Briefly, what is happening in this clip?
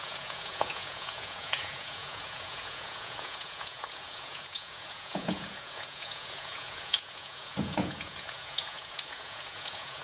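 Besan-battered chicken pakoras deep-frying in hot oil: a steady sizzle full of small crackles.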